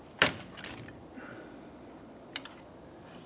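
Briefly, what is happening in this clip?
Plastic retainer clip on an ABS sensor wire prised loose with a trim tool.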